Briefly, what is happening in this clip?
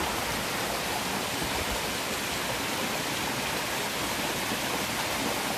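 Escondido Falls' thin cascades running down a steep mossy rock face, giving a steady, even rush of falling, splashing water.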